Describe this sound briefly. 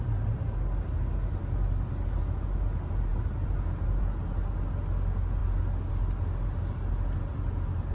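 Steady low road rumble of a moving vehicle, even throughout.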